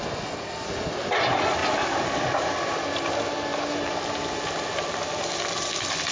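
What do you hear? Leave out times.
Doosan crawler excavator's diesel engine running steadily while it digs gravel and swings it into a tipper truck.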